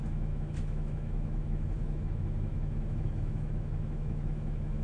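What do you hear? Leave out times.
Hino Selega coach's diesel engine running steadily, heard from inside the passenger cabin as a low drone with road rumble.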